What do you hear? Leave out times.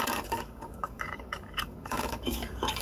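Hard plastic clicks and clacks as latch buttons are pushed into a cordless drill battery's plastic case and the case is handled, with three louder knocks spread through it.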